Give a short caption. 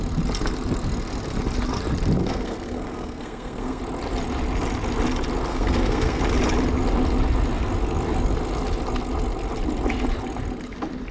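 Mountain bike rolling along a dirt forest trail: tyres on packed dirt with a steady low rumble, and scattered clicks and knocks as the bike rattles over bumps.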